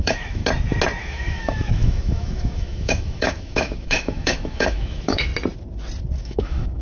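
A hammer tapping a thin metal rod laid on a wooden plank, in sharp ringing strikes: three in the first second, then a run of about eight more, roughly three a second, from about three seconds in to five and a half.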